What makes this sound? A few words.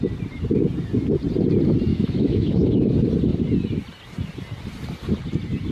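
handling noise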